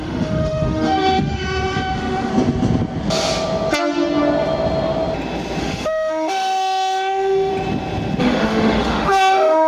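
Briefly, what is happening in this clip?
Two-tone horns of British locomotives sounding again and again in short blasts, high note and low note alternating, clip after clip with abrupt cuts between them.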